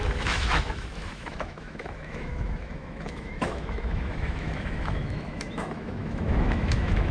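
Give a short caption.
KTM Macina Kapoho e-mountain bike riding over a dirt forest trail: the tyres roll and rumble over the ground, with scattered clicks and rattles from the bike over bumps and wind on the microphone.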